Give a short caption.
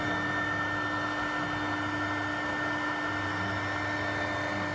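CNC router spindle running at a steady high-pitched whine as its bit engraves a line drawing into a wooden board. Underneath are lower motor tones that keep changing pitch as the cutting head moves from stroke to stroke.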